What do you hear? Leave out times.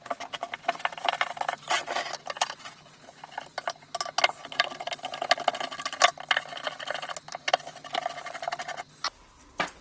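Hand tools clicking and clinking on a rusty carburetor and fuel tank assembly as the carburetor is unscrewed from the tank.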